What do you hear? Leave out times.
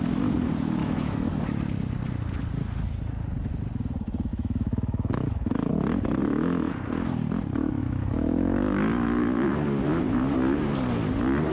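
Off-road motorcycle engine revving up and down as the bike is ridden hard, its pitch rising and falling with the throttle.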